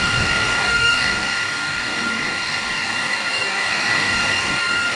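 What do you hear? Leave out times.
Battery-powered BBQ fan blower running: a small electric motor and fan whining steadily, with air hissing through the stainless steel tube.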